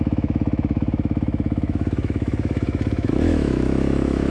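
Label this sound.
dirt bike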